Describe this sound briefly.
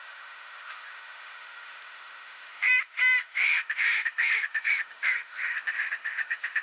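Duck quacking in rapid runs of loud, sharp calls.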